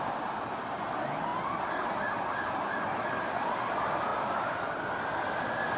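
Police car sirens wailing in slow rising-and-falling sweeps, fairly faint, over a steady hiss of traffic and wind.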